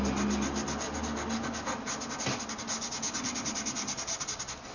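A fingertip rubbing dry soft pastel into paper with quick back-and-forth strokes, about nine or ten a second, blending the colour. The rubbing pauses briefly around two seconds in, and there is one light tap about half a second later.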